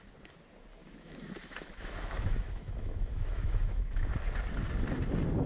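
Wind buffeting a GoPro's microphone, building into a loud low rumble from about two seconds in as the skier gathers speed, with skis sliding over packed snow.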